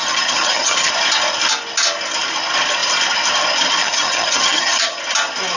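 Spinning bike's flywheel and drivetrain whirring steadily as it is pedalled at an easy rest pace, with a few sharp clicks from the mechanism.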